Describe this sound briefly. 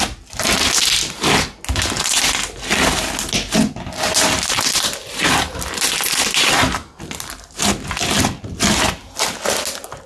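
Crunchy slime being squeezed and poked by hand.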